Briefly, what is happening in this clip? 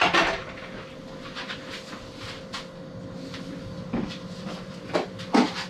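Glass canning jars and utensils clinking and clattering on a kitchen counter while chicken is raw-packed into the jars: scattered sharp knocks.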